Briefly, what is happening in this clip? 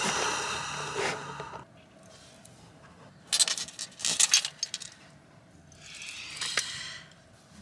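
Close handling noise as someone settles in front of the microphone: a stretch of rustling.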